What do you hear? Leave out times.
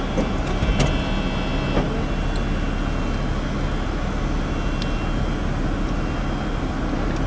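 Mercedes-Benz SLK320's electro-hydraulic retractable hardtop folding down into the trunk: a steady hum from the roof's hydraulic pump, with clicks and clunks as the lid and roof sections move and latch.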